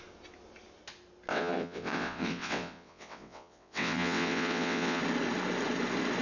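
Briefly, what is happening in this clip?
Plastic clicks and knocks as the food processor lid is fitted and locked.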